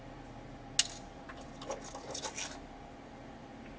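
Small hand tools and parts being handled inside an open laptop: one sharp click about a second in, then a short run of small clicks and scrapes, over a steady low hum.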